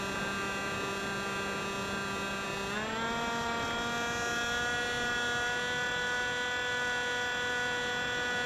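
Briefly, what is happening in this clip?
Electric motor and propeller of a Wing Wing Z-84 flying wing (an uprated FunFighter motor), heard from the onboard camera.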